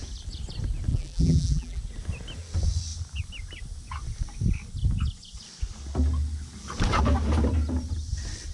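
Young chickens peeping, with short high calls scattered through, over a low rumble. A sharp knock comes just under seven seconds in.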